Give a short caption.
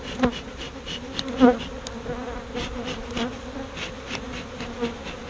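Honey bees buzzing in a steady hum around a screened wooden box crowded with bees, with scattered clicks as the box is handled.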